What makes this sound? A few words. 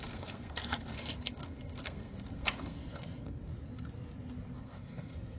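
bicycle chain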